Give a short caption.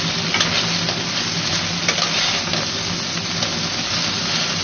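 Pangas fish pieces sizzling in thick onion masala in a metal pan as a metal spatula turns them, with occasional sharp scrapes and taps of the spatula against the pan.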